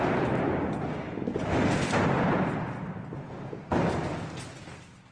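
Dynamite blasts going off in a rock shaft under a shaft cover and blasting mats: the rumble of one blast dies away, then two more sudden booms follow about two seconds apart, each fading over a second or so.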